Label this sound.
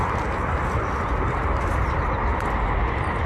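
ambient noise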